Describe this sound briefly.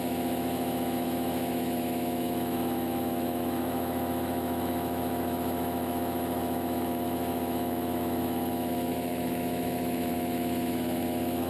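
The engine and propeller of a two-seat paramotor trike running steadily at constant power in flight, loud and close. The pitch holds even throughout.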